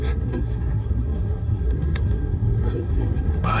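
Steady low rumble of a pickup truck driving on a gravel road, heard from inside the cabin, with a few brief clicks and rattles.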